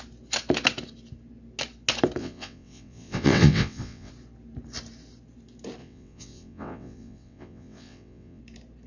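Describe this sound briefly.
Hand work on a King Arms airsoft rifle's metal rail handguard with a small precision screwdriver: scattered clicks, taps and scrapes of tool and parts.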